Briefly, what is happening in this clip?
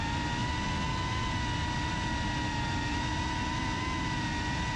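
FPV quadcopter's electric motors and propellers whining steadily in flight, heard close from the GoPro mounted on the drone, over a low rush of wind and prop wash.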